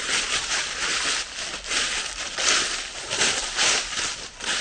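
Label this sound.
footsteps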